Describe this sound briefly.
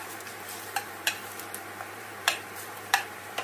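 Boiled potatoes frying in a little oil in a pan, sizzling, while a utensil stirs and turns them, clinking and scraping irregularly against the pan.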